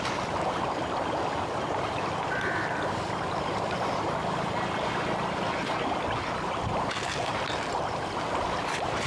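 Steady outdoor background noise, with a short high tone about two seconds in and a few faint clicks in the second half.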